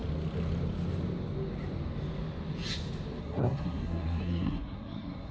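Low steady rumble of a passing motor vehicle, dropping away about four and a half seconds in. A single sharp tap sounds about three and a half seconds in.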